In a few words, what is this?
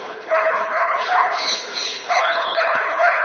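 dog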